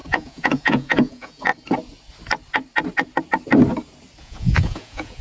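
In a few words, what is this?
wood chopping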